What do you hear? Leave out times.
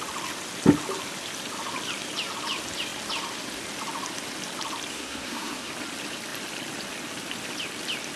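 A thick shrimp curry cooking in a wok.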